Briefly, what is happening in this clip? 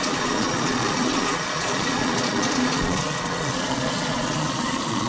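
Kitchen tap running into a stainless steel sink while sticky dough is washed off hands under the stream.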